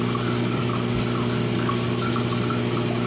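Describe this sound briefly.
Water trickling and splashing in a saltwater reef aquarium's circulation, steady throughout, over a constant low hum.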